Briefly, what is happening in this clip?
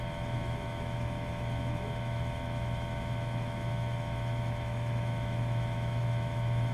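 Steady electrical hum with several fixed whining tones.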